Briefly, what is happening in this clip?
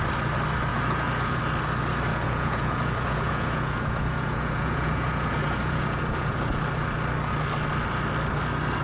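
Engine of a moving road vehicle running steadily, heard from on board with road noise.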